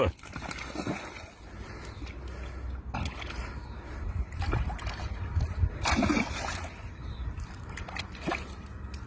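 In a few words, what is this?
water splashing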